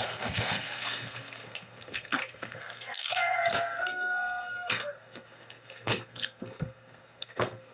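Cardboard box being handled and packing tape peeled off: rustling, scraping and sharp clicks. About three seconds in, a clear pitched squeal holds for nearly two seconds and is the loudest sound.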